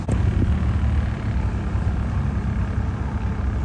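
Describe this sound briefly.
Outboard motor on a small aluminium jon boat running steadily as the boat approaches, over a low rumble.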